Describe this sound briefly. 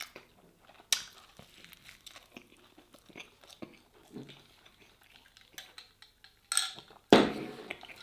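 A person biting into and chewing a toasted cheese-and-sujuk sandwich, with crunching and many small wet mouth clicks, and a few louder bites.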